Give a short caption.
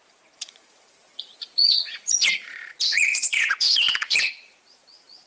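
A bird chirping.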